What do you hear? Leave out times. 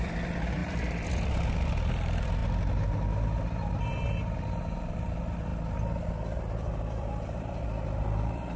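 Diesel engines of a Massey Ferguson tractor and a JCB 3DX backhoe loader running at work as the backhoe loads soil into a tractor trolley.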